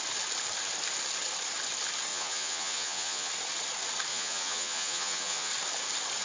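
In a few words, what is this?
rain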